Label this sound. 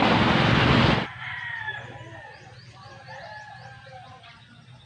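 outdoor ambience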